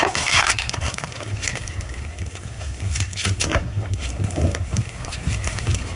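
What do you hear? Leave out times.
Car tyre rolling onto liquid-filled plastic bottles and crushing them.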